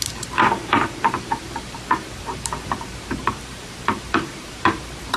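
Glass perfume bottles being shifted and set down on a marble vanity tray: scattered light clicks and taps of glass on stone, the sharpest about half a second in and near the end.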